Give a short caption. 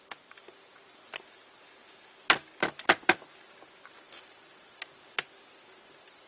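Newborn kittens suckling at their mother cat, making scattered soft wet clicks and smacks.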